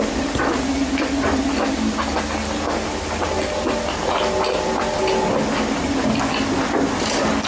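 Eating sounds: chewing and small irregular clicks, with light clinks of a metal fork against a glass bowl as noodles are stirred and lifted, over a faint steady hum.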